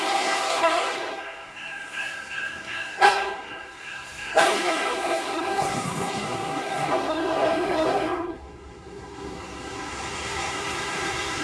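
BNSF diesel locomotive's air horn sounding the grade-crossing signal as a chord of several notes: a long blast ending early on, a short blast, then a final long blast of about four seconds. The lead locomotive then rumbles past and doublestack container cars roll by with steady wheel noise.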